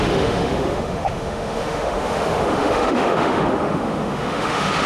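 Sea surf washing up and draining back over a pebble beach, swelling and easing, with two short sharp sounds, about a second in and about three seconds in.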